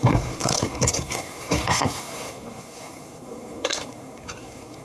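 Metal clinks and knocks from hand work on a bare aluminum Honda M2S4 transmission case: a quick run of about five sharp clicks in the first two seconds, then one more about four seconds in.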